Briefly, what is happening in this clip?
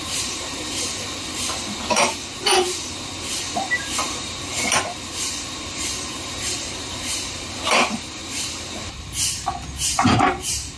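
Scattered sharp metal clanks and knocks as a log is rolled into place and clamped on a steel sawmill carriage, over a steady hiss.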